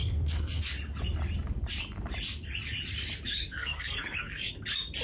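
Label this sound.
budgerigar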